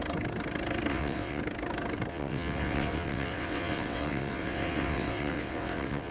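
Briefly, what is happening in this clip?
J. I. Case 40-72 tractor's four-cylinder valve-in-head engine, 7-inch bore by 8-inch stroke, running steadily under load while pulling a multi-bottom plow.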